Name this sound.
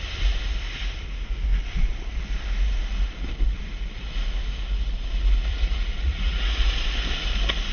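snowboard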